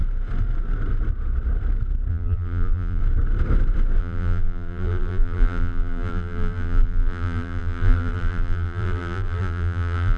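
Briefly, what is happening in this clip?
Silver hatchback at speed on a race track, heard from a camera mounted outside the car: a heavy, steady rush of wind and road rumble, with the engine note faintly rising and falling through the gears underneath.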